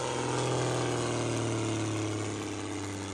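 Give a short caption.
A pulling vehicle's engine running hard under load.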